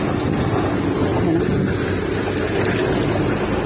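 Excavator diesel engines running, a steady low rumble.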